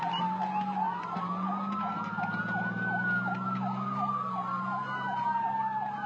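Several emergency-vehicle sirens sounding at once. One is a slow wail that falls, rises and falls again over a few seconds; another is a fast yelp at about three cycles a second; a second wail joins near the end. A steady low hum runs beneath them.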